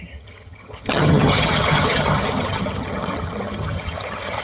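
A person jumping off a cliff into deep water: one loud splash about a second in, then churning water that slowly dies away.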